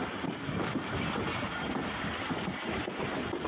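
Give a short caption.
Passenger train running, heard from an open coach door: steady rumble with wheels clattering over rail joints and points.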